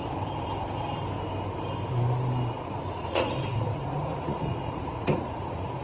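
Steady background hum and noise, broken by two sharp clicks about two seconds apart near the middle.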